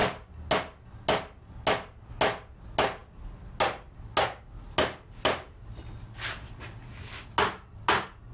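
Steady mallet blows on a wooden cupboard frame, about two a second with a short pause around five and a half seconds in, knocking its joints together for a test fit.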